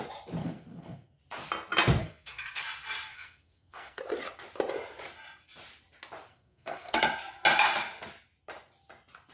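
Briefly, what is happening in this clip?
Metal spoon scraping and clinking against a metal cooking pot and ceramic bowls as food is dished out, in irregular clinks and scrapes.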